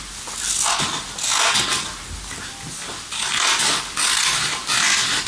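Sheets of paper being handled and passed around: about six short, faint rustles.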